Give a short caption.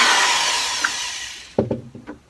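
Cordless drill-driver unscrewing screws from the wooden front baffle of a speaker cabinet.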